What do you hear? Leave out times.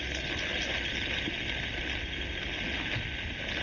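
Heavy rain pouring onto wet pavement and road in a steady hiss, with storm wind buffeting the microphone in a low rumble.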